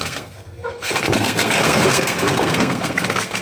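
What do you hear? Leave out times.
Pigeons flapping their wings: two bursts of rapid wing beats.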